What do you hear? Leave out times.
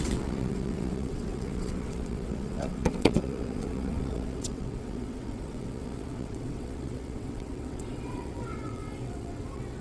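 Clear plastic wrapping crinkling and hard plastic toy parts clicking and knocking as they are unwrapped and handled, with scattered sharp clicks throughout. A steady low hum runs underneath, louder in the first part and fading.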